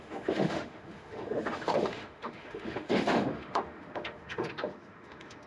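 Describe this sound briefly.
Irregular knocks, clunks and water splashes in a small aluminium boat.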